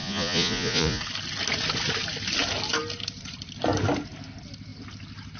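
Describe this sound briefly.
Water splashing and trickling as boiled leafy greens are rinsed by hand under water.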